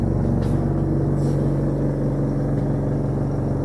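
Devilbiss oxygen concentrator's compressor running with a steady hum. A couple of faint, brief scuffs come about half a second and one and a half seconds in.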